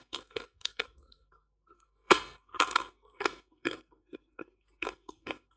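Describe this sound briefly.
Close-miked crunching of hard 'Badger' chalk being bitten off and chewed in the mouth.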